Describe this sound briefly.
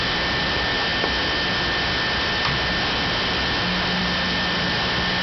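Steady electrical hum and hiss with two thin high tones, broken only by a few faint clicks. No crowd, commentary or horse sounds stand out.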